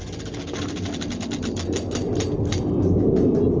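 Spinning prize wheel, its red flapper ticking over the pegs: rapid clicks that slow steadily as the wheel loses speed and stop about three seconds in, with a low rumble underneath.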